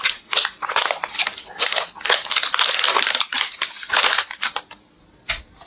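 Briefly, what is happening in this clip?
Clear plastic packaging crinkling in irregular bursts as it is handled and pulled off a toy revolver.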